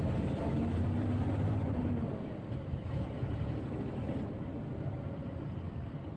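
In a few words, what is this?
vehicle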